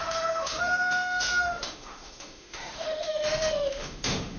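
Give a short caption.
Caged poultry calling several times in short pitched calls, over scattered clicks and rattles.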